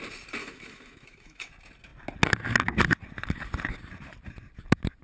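Camera handling noise: a GoPro rubbing and scraping against clothing while it is moved around, loudest about two seconds in, then a couple of sharp knocks near the end.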